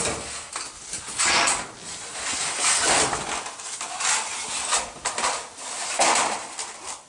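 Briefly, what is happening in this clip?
A corrugated metal roofing sheet sliding up over wooden rafters and against the sheet beside it, scraping and rattling in about four bursts.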